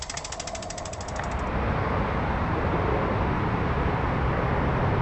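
Bicycle freewheel hub ticking rapidly and evenly as the rider coasts, stopping about one and a half seconds in. A steady rushing noise with a low rumble follows and grows louder.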